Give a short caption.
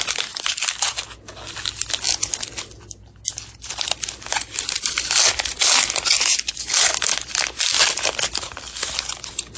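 Foil trading-card booster pack being torn open and crinkled by hand.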